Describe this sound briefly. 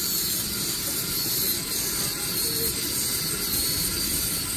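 Motorised scale-model locomotive bogie running along its model track: a steady mechanical running noise of motor, gears and wheels, with a faint wavering high whine.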